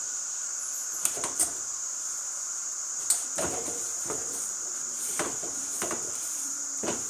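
A wooden cooking stick knocking and scraping against an aluminium sufuria as thick, nearly cooked ugali is stirred and pressed, about ten separate knocks with two close together near the end, over a steady high hiss.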